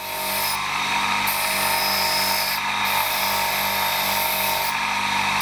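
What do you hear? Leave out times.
Electric bench motor running with a knife blade held against its spinning wheel: a steady motor hum under a continuous rubbing, grinding hiss as the steel is worked. The grinding dips briefly a few times in the later part as the blade is lifted and repositioned.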